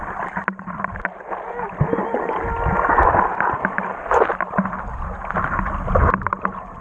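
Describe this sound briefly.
Muffled water sound heard through a camera held underwater: gurgling and sloshing with scattered clicks and knocks.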